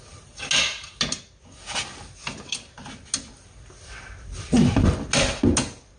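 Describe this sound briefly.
Hand work on a manual-transmission shift linkage: scattered clicks, knocks and rubbing of parts being fitted and clipped into place, with pauses between.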